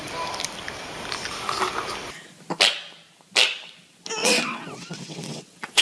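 Pomeranian making four short, sharp sneeze-like bursts, spaced unevenly, with a short wavering squeak between the second and third. The first two seconds are quiet.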